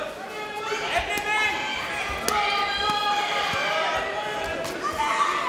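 Ringside voices shouting during a kickboxing bout, cut by several sharp smacks of kicks and punches landing on bodies and gloves.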